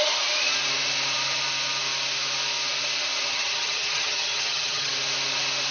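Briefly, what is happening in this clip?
A 2x72 belt grinder, driven by a three-phase motor on a variable-frequency drive, runs up to speed with a rising whine over the hiss of the abrasive belt and runs steadily.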